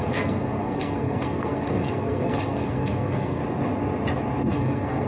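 Someone eating with their fingers: chewing and small clicks over a steady low hum, with a soft knock about half a second in and a louder thump about four and a half seconds in.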